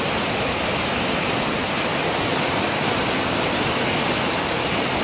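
Brown floodwater of a swollen river rushing and churning in a steady, even noise with no breaks.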